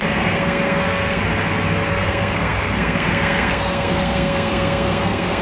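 Steady machine hum with a constant whine, with a few faint light clicks.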